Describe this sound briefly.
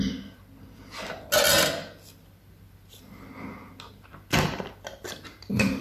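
Plastic and stainless-steel parts of a hand blender being handled and fitted together.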